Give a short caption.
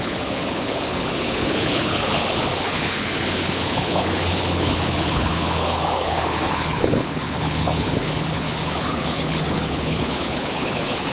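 Steady rushing wind noise on the microphone over the rumble of a long container freight train running past.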